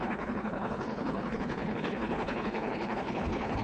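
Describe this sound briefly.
LMS Jubilee class three-cylinder steam locomotive 45690 Leander approaching under steam with a train, its sound growing steadily louder as it draws nearer.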